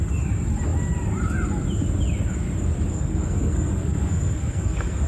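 Outdoor ambience: a steady low rumble with faint bird chirps and short calls, mostly in the first half.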